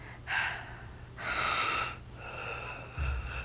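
A woman yawning: a short breath in, then a long, loud breathy yawn about one and a half seconds in that trails off into a quieter, drawn-out breath near the end.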